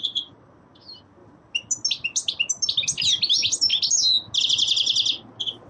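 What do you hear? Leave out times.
European goldfinch of the black-headed form singing in a cage: long runs of rapid, high twittering notes broken by short pauses.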